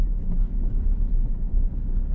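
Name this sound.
insects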